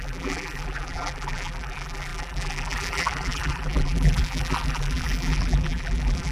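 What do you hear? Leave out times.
Wind buffeting the microphone over the sound of sea water.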